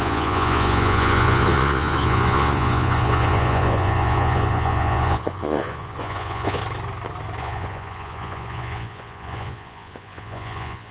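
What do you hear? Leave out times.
Swaraj tractor's diesel engine running steadily under load while pulling a disc harrow.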